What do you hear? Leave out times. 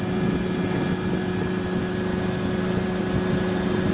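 ASAP Beaver SS ultralight's two-stroke engine and propeller running at a steady, unchanging pitch.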